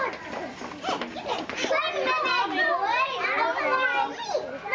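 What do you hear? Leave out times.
Several young children's voices chattering and calling out at once, high-pitched and overlapping.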